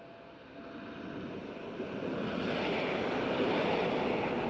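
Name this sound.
train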